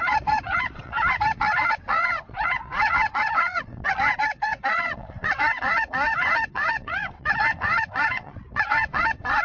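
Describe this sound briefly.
A large flock of snow geese calling: a continuous din of many overlapping honks.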